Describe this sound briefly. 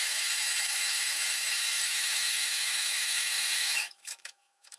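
Metal lathe running, machining a small brass rod held in its chuck: a steady whir in three long stretches that start and stop abruptly. Short clicks and taps fall in the quiet gaps between them.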